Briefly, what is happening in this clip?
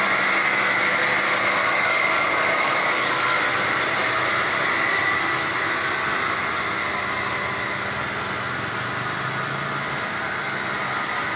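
Plastic crusher driven by an electric motor through V-belts, running steadily with a constant hum and whir.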